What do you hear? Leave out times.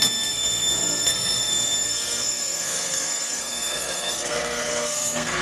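Table saw running and ripping a 4-inch PVC pipe lengthwise.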